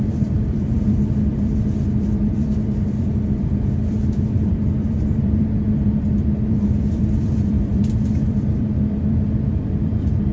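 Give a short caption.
Airbus A350-1000's Rolls-Royce Trent XWB-97 engines at low taxi thrust, heard inside the cabin: a steady low rumble with a constant hum.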